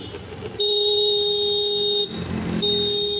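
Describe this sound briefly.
Street traffic with a vehicle horn held down.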